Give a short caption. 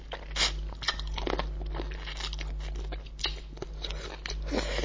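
Close-miked chewing and mouth sounds of someone eating spicy fish head: irregular wet smacks and clicks, a few much sharper than the rest, over a steady low hum.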